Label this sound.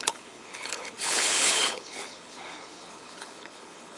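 breath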